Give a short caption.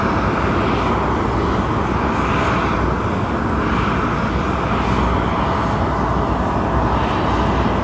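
Parked jet airliner running on the ramp: a steady whine and rumble with one constant pitched tone held throughout.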